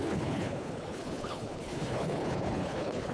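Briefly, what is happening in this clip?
Sea waves washing and surging in slow swells, with wind.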